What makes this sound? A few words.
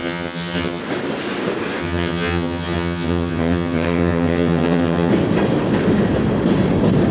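freight train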